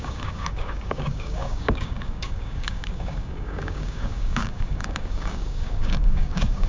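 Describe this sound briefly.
Fillet knife working through a tub gurnard on a plastic cutting board: scraping along the bones with many short sharp clicks of the blade, over a steady low rumble.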